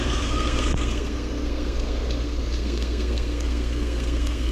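Grouper fillets sizzling as they are laid into a hot cast iron pan on medium heat, with one sharp click about half a second in.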